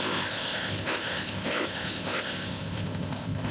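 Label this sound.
dirt bike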